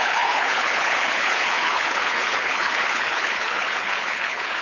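A large audience applauding, a steady dense clapping that eases off slightly toward the end.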